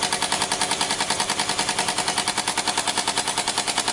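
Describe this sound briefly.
Shop-built model steam engine running on compressed air.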